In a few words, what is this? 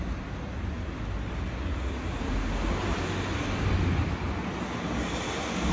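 traffic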